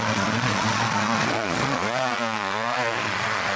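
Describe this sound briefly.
Several racing engines of sidecar motocross outfits running at once, revving up and down as they race past.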